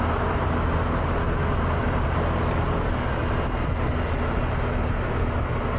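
Motor scooter engine running steadily at cruising speed, under a steady rush of road noise.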